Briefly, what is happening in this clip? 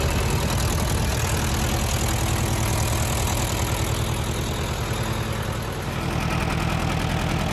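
Case VAC tractor's four-cylinder engine idling.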